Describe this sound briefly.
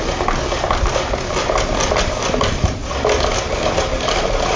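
Hand-cranked spiralizer cutting a broccoli stem into thin julienne strands: steady crunching and clicking as the crank turns.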